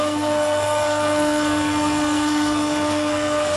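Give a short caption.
Automatic-tool-change spindle of a CNC router running with a steady whine while its bit carves a wood panel, with the noise of the cut under it.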